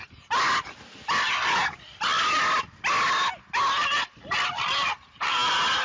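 A dog yelping and whining loudly in a rapid series of high cries, about eight in a row, each roughly half a second long.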